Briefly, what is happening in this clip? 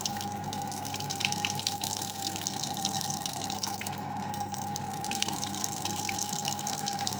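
Hot water running steadily from a tap and splashing over an arm, with irregular small splashes and drips and a steady hum underneath.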